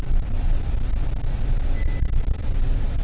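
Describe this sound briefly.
Loud, steady low rumble of a bus in motion, heard from inside the bus: engine and road noise.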